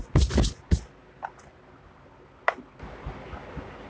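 A few faint clicks close together in the first second, then two single ticks further on, with quiet between them.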